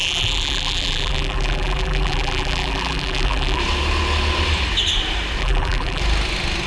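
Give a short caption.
Racing kart engine running hard, heard from on board, its pitch rising and falling as the kart accelerates and slows through the corners. A few brief high squeals cut through several times.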